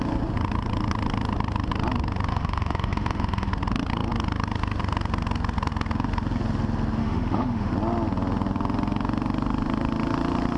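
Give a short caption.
CCM R30 supermoto's 644cc Suzuki single-cylinder engine running under way, with wind noise on the microphone.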